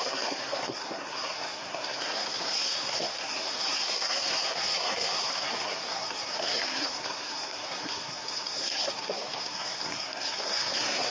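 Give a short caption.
Fast-flowing river water rushing and slapping against the hull of an open canoe, swelling and easing in irregular surges.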